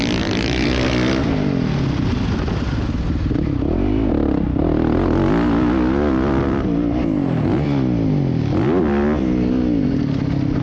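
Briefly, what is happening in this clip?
Motocross bike engine revving up and falling off over and over as it is ridden hard around a dirt track, heard from the rider's helmet.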